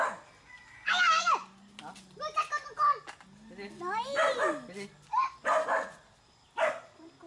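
A dog barking in short bursts, about six times, with voices calling between them.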